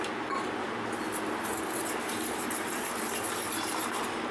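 A wire whisk stirring gram-flour batter in a stainless-steel bowl, ticking and clinking against the metal. There is one sharper clink about half a second in.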